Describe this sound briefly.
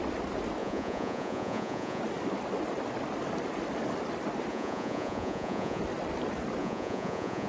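Shallow, fast stream rushing over rocks close by, a steady water noise.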